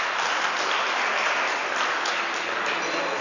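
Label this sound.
applause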